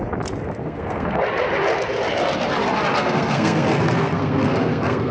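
Engine noise of an airplane passing low overhead, growing louder about one and a half seconds in and staying loud.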